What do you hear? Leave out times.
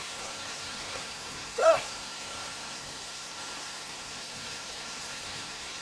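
Steady rush of waterfall water, with two short rising vocal cries from a person.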